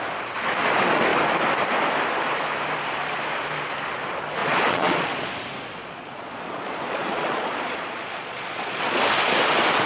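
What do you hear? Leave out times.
Ocean surf.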